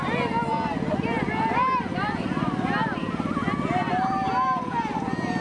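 Small single-cylinder engines of a go-kart and a mini dirt bike running with a rapid, steady putter, under a crowd's overlapping chatter.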